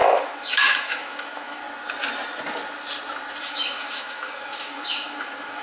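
Metal hand tools clinking and knocking, with one sharp clank about half a second in and lighter clicks after it.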